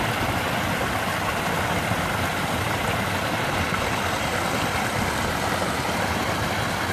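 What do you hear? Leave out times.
Two small waterfalls in a mountain stream pouring over rocks into a pool: a steady splashing of falling water, mostly high in pitch with little low rumble.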